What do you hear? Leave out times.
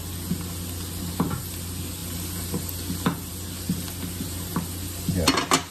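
Onions and herbs sizzling steadily in a frying pan.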